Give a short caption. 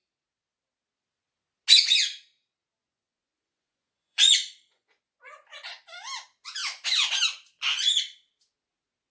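Indian ringneck parakeet screeching.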